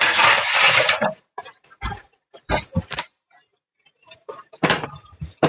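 Kitchen-counter handling noises: a rush of noise about a second long, then several sharp knocks and low thumps as the camera is picked up and moved, and more clatter near the end.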